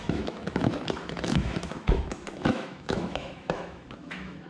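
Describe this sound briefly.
Black adhesive vinyl film crackling and clicking as it is handled and tucked around a refrigerator door's edge with a thin plastic spatula.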